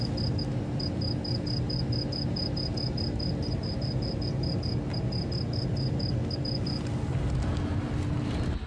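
A cricket chirping in quick, even pulses, about six a second, over a steady low machine hum. The chirping stops about two-thirds of the way in, and the hum cuts off near the end.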